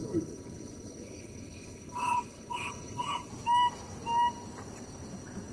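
A steady, thin, high insect whine, with a run of five short, clear pitched calls from an animal between about two and four and a half seconds in.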